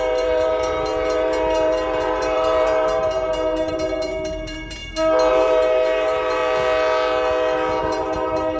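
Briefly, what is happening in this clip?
An MBTA diesel commuter train's rumble fades after it passes, while a level-crossing warning bell rings steadily.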